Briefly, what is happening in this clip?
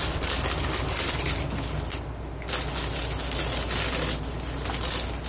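Plastic bread wrappers crinkling in repeated bursts as bread is unwrapped and handled.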